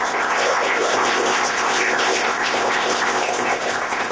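Audience applauding, the clapping slowly fading away toward the end.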